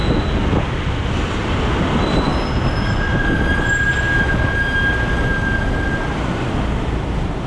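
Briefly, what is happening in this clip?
Steady rumble of a moving vehicle.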